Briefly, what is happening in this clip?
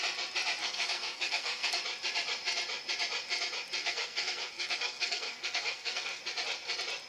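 Model freight cars rolling past on model railroad track: a steady, quick, even clatter of metal wheels on the rails.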